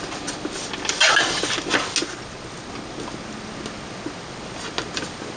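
Card stock being slid and lined up on a plastic paper trimmer: a brief paper rustle and a few light clicks about a second or two in, then quiet handling with faint ticks.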